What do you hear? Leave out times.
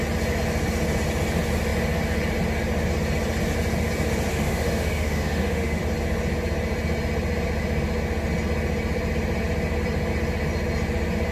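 A constant low mechanical hum over a steady rush of noise, unchanging throughout.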